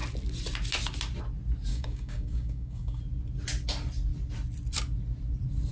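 A paper sencha tea-bag packet being handled, torn open and the bag set into a ceramic cup: a run of short crinkles, rustles and light taps.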